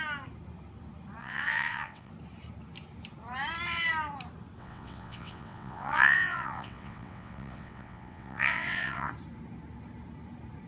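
Bengal cat meowing five times, about two seconds apart, each call rising and then falling in pitch: insistent demand meows to be let outside.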